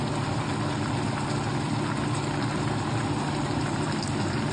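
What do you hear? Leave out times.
A steady low hum with a hiss over it, unchanging in pitch and level, like a motor running in the kitchen.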